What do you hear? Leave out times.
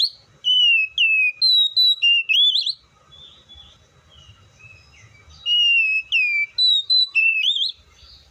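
Oriental magpie-robin singing.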